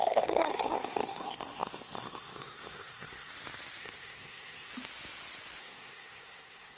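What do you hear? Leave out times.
Sparkling wine poured into a glass: a few clicks.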